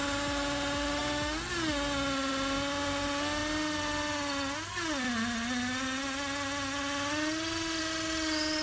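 Bosch 36V cordless drill running at high speed as its bit bores into a block of wood, a steady whine that wavers briefly in pitch twice, about two and five seconds in, as the bit takes load.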